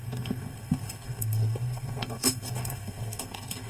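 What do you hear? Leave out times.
Small clicks and scrapes of a flat screwdriver prying a Ferranti ULA chip up out of its socket on a circuit board.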